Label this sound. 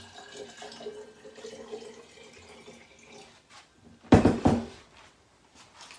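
mason jar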